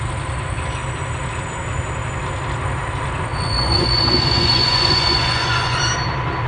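DR class 112 diesel-hydraulic locomotive rolling in with its train and braking to a stop: a steady low engine rumble, with a high brake squeal rising about three and a half seconds in and cutting off suddenly as the train halts.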